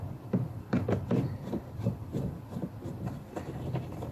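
Light clicks and taps of a screwdriver and small screws against the plastic windshield cowl: a few sharp clicks about a second in, then fainter ticks.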